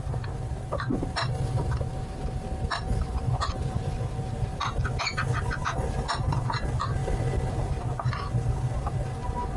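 Metal spoon clinking and scraping against a ceramic plate while mixing grated carrot and chopped onion, in irregular sharp clicks with a faint steady low hum underneath.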